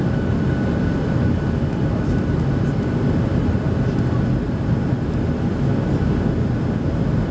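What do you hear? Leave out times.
Cabin noise of a Boeing 737-700 in flight: the CFM56 jet engines' steady drone and airflow noise, with a faint steady whine held over it.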